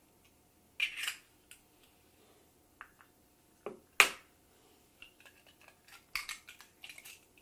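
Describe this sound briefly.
Eggshells cracking and crunching in several short crackly bursts.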